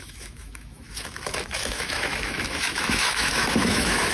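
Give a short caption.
Chalk, reformed chalk blocks and school chalk sticks, being crushed and crumbled by hand: a dry, gritty crunching that swells and fades in bursts and breaks off abruptly several times.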